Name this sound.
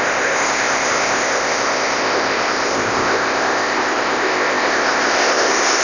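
floodwater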